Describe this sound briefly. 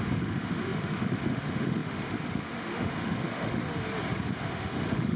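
Wind buffeting the microphone over the steady wash of ocean surf breaking on a beach.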